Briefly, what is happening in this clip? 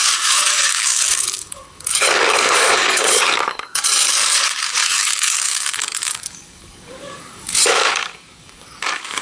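A steel trowel scraping and scooping crushed-stone gravel, the stones rattling and clinking.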